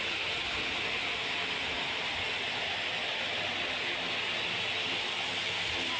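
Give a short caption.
Steady, unbroken hiss of background noise, brightest in the upper-middle range, with no clear speech or distinct events.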